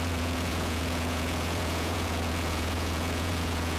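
Cessna 152's four-cylinder Lycoming engine and propeller droning steadily in flight, heard inside the cockpit: a constant low hum with a steady tone above it.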